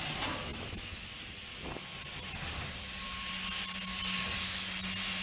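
Handheld electric disc sander running over a painted steel truck door panel: a steady whirring hiss that dips a little in the middle.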